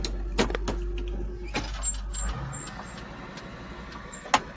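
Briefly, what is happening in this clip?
A John Deere tractor's diesel engine drones inside the cab while it pulls a disc harrow across a field.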